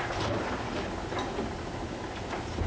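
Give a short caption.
Scattered light clicks and knocks of a refrigerator door being opened and a carton of creamer lifted out, over a low steady hum.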